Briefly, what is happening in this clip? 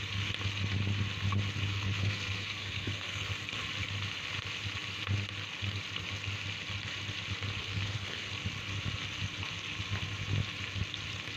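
Onion, ginger and tomato sizzling as they fry in a stainless steel pot, stirred with a silicone spatula.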